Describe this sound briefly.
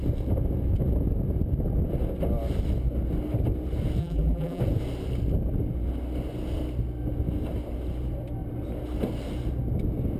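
Small fishing boat under way with its motor running through choppy water: a steady drone, with water rushing along the hull and wind buffeting the microphone.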